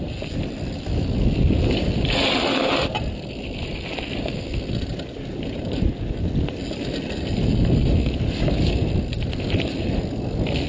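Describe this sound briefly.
Mountain bike riding fast over gravel singletrack: tyres crunching on loose stones and the bike rattling over bumps.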